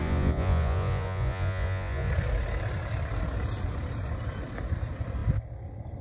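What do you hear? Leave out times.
Fire trucks' engines running as the apparatus moves past, a steady rumble with a few short sharp sounds.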